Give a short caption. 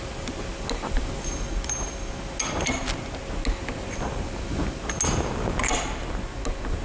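Torque wrench tightening the tool nuts on a waterjet intensifier's high-pressure end cap to 20 foot-pounds: a dozen or so sharp metallic clicks and clinks at irregular intervals as each nut is brought up to torque.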